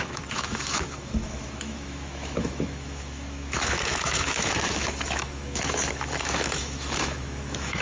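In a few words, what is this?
paper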